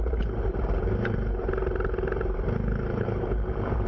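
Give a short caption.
Dirt bike engine running steadily under way, picked up close by a camera mounted on the bike, with a constant low rumble underneath.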